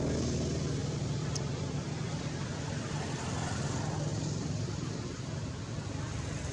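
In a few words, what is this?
road traffic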